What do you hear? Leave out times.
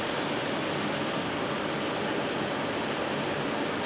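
Steady machinery noise of a glass-bending production line.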